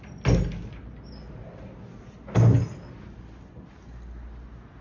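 A door or cupboard door knocking twice, about two seconds apart, each knock with a brief high squeak, over a low steady hum.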